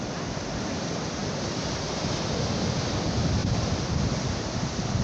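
Sea surf breaking and washing up a flat sandy beach: a steady rushing hiss that swells a little toward the middle.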